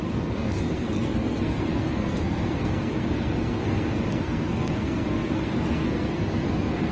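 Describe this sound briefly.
Steady low rumble of outdoor background noise, unchanging throughout.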